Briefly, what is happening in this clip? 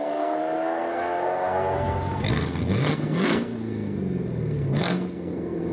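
A run of supercar exhausts. First a widebody Maserati GranTurismo's V8 revving as it pulls away.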